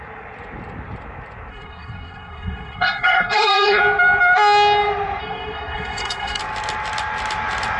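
Diesel freight locomotive, a BB 75000, sounding its horn in two blasts about two and a half to four and a half seconds in, the second pitched lower than the first. Its engine and running noise then grow steadily louder as it approaches.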